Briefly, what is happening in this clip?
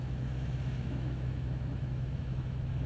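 Wind buffeting the camera microphone as a steady low rumble, over the wash of small waves breaking on a sandy shore.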